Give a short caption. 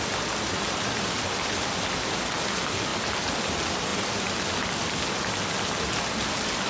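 Gentle rain falling steadily: an even hiss with a fine patter of individual drops, unchanging throughout.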